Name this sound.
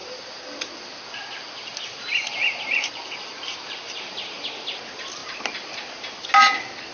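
rooster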